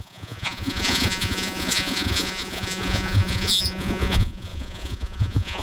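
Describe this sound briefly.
A shed's garage-style door being pulled down by hand.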